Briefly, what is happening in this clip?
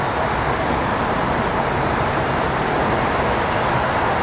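Steady city street traffic noise, an even wash of passing cars.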